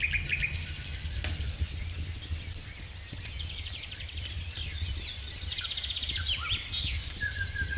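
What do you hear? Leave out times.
Firewood crackling and popping in an open campfire.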